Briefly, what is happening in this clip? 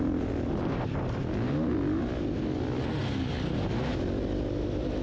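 Dirt bike engine heard from on the bike as it is ridden around a motocross track, the revs rising and falling over and over through the corners and straights.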